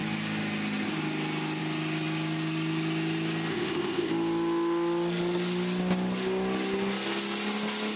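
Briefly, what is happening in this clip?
Twin-turbo Porsche 911 Turbo flat-six running hard on a chassis dyno. The engine note climbs slowly through a long pull.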